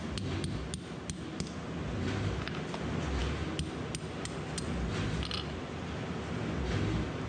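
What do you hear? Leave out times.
Hammer tapping a steel pin punch to drive a pin out of a solenoid. The sharp metallic strikes come in quick runs.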